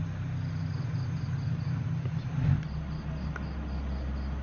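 A steady low motor hum that shifts lower after a knock about three seconds in, with crickets chirping in a fast, even pulse above it.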